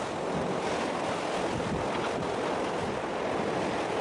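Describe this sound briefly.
Wind buffeting the microphone over a steady wash of sea water.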